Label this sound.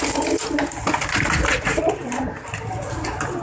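pigeon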